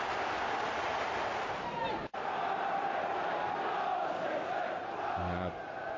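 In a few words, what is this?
crowd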